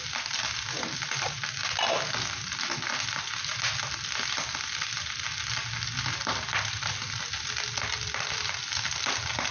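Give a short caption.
Nasi goreng (fried rice) sizzling in a wok over a gas flame, stirred with a spatula, with frequent clacks and scrapes of the spatula against the pan.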